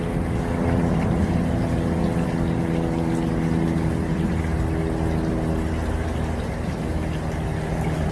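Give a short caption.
Water pouring steadily from a pond spout into a garden pond, with a low steady hum under it.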